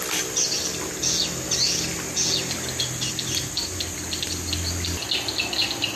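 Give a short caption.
Outdoor chorus of small chirping calls from insects and birds, quick and irregular throughout.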